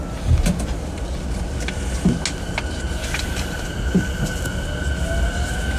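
JR E233-5000 series commuter train starting to move off from a station, heard inside the car: a few dull clunks from the car body and brakes, then the VVVF inverter's steady high tone comes in and the traction motors' whine begins to rise as it pulls away.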